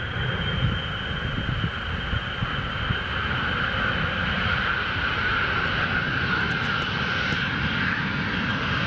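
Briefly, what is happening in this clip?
Boeing 707 four-engine jet flying low on approach, a steady engine whine with high thin tones.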